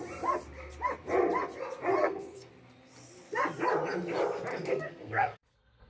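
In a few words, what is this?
dog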